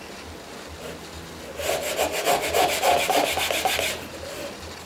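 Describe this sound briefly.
Shop-built long-based hand router plane cutting wood.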